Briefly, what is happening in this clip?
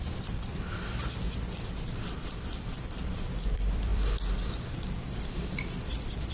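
Dry brush scrubbed back and forth over a model's sculpted stonework, the bristles making faint, quick scratching strokes.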